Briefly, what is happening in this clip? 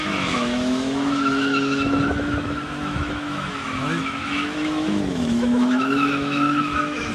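Straight-piped 4.0 L V6 of a 2002 Ford Ranger held at high revs through burnout donuts.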